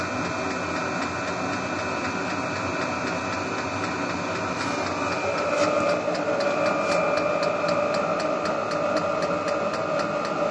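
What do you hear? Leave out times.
iMars CH-S1 12 V Chinese diesel air heater running in its normal heating stage: the combustion and blower fans whir steadily, with a regular ticking that is typical of the fuel dosing pump.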